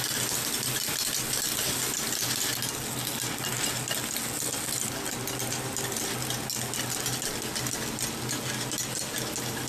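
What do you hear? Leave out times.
Takoyaki batter sizzling in a takoyaki grill pan while metal picks rapidly click and scrape around the round moulds, turning the balls. A steady low hum runs underneath.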